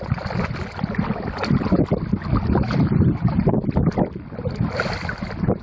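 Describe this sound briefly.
Kayak being paddled: water splashing and lapping with irregular knocks from the paddle strokes, under a low rumble of wind on the microphone.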